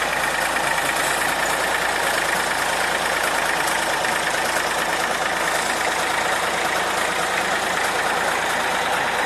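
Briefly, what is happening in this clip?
IMT 533 tractor's three-cylinder diesel engine running steadily, driving its front loader as it scoops and lifts manure.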